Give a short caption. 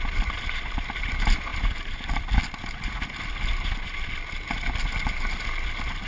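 Mountain bike descending a rough dirt trail: tyres rolling over dirt and rocks and the bike rattling and clattering over bumps, with wind rushing across the microphone.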